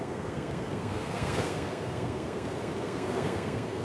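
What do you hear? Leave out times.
Small waves washing up onto a sandy beach, with surf breaking farther out, and wind rumbling on the microphone.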